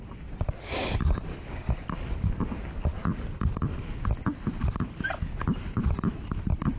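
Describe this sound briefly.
Footsteps of a hunter walking through frosty grass and brush: a run of irregular thudding steps.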